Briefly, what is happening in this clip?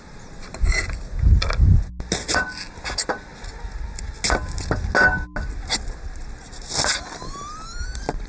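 Kitchen knife cutting onion on a wooden chopping board: sharp knocks of the blade against the board at an uneven pace, with softer handling sounds between.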